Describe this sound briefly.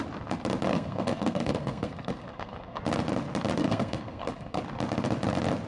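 Aerial fireworks shells bursting in a rapid, continuous barrage.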